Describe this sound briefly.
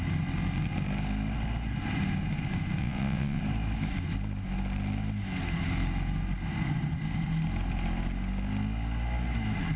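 Racing kart engines at race speed, their pitch rising as they accelerate and dropping as they lift off for corners.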